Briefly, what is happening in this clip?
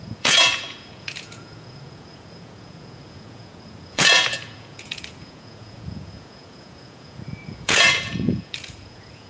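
Umarex Colt SAA Peacemaker CO2 revolver, fitted with a rifled replacement barrel, firing pellets.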